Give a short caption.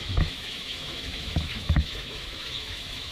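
Handheld shower spray running steadily into a bathtub, heard through a waterproof camera housing. Several knocks and thumps cut through the water noise.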